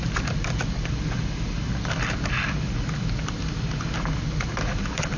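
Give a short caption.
Computer keyboard being typed on.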